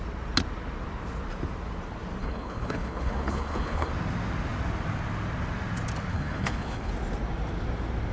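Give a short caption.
Scattered clicks and knocks of hand tools and plastic parts as an automatic satellite dish's motor housing is taken apart.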